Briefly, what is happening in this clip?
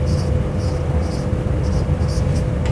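Felt-tip marker scratching across a whiteboard in many quick, short strokes as words are written.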